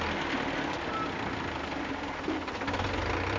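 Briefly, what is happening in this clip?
Hürlimann D70 tractor's diesel engine running while driving, heard from the driver's seat.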